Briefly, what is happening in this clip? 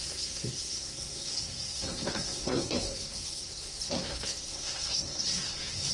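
Kitchen tap running steadily into a stainless-steel sink as a white plastic cutting board is rinsed under it.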